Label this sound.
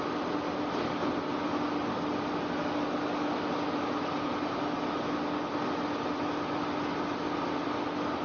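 machinery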